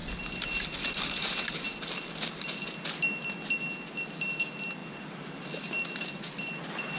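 Small bell on a hunting dog's collar ringing faintly and unevenly as the dog moves, with a few faint clicks and rustles of brush underfoot.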